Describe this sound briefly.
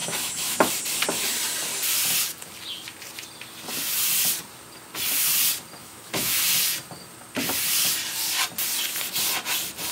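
Cloth and paper towel rubbing across wood veneer drawer fronts, wiping white gel stain on and the excess off.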